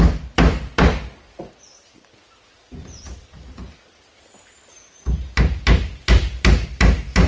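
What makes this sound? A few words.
hammer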